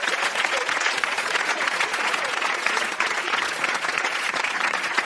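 Live audience applauding after a stand-up comedy punchline: a dense, steady wash of clapping.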